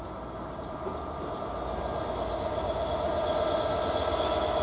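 Class 67 diesel locomotive, an EMD two-stroke V12, approaching: its engine makes a steady drone with a high tone above it, growing gradually louder.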